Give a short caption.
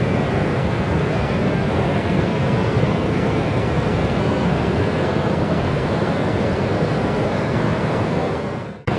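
Breaking ocean surf with wind buffeting the microphone: a steady, full rushing noise, heaviest in the low range.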